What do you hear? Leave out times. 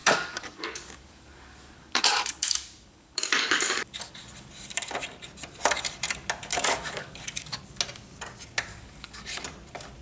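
Screwdriver clicking and scraping on screws and on the metal frame and plastic parts of an Epson WorkForce inkjet printer being taken apart, with scattered light taps and rattles of parts being handled.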